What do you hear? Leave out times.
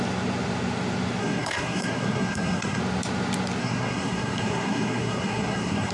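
Small sharp clicks, taps and clinks of a screwdriver against the hard plastic case of a Dell computer mouse as it is handled and unscrewed, a handful of them louder knocks scattered through. A steady low hum runs underneath.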